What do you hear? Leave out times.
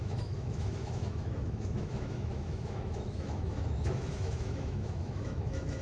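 Pic du Jer funicular car running along its rails: a steady, loud rumble of wheels on track, with occasional clicks and a few brief high wheel squeals.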